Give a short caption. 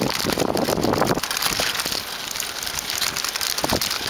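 Wind buffeting the microphone while a bicycle on knobby tyres rides fast over a loose gravel dirt track, with many short rattles and knocks as it bounces over bumps.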